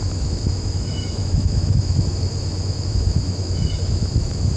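Steady high-pitched shrilling of a summer insect chorus, with low rumbling and small bumps close by underneath and two faint short chirps, about a second in and near the end.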